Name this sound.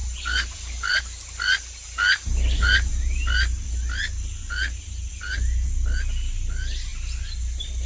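frog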